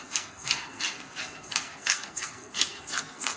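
Hand-twisted salt or pepper grinder grinding seasoning, a quick even run of crisp crunching clicks, about four a second.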